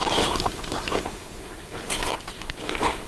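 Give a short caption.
Hooked fish splashing and thrashing in shallow water at the shoreline, with repeated sloshing splashes as it is played in to the bank.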